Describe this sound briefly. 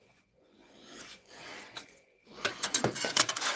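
Mild-steel plates clinking and sliding against each other and the wooden workbench as a stack is taken apart and handled, in a run of sharp taps.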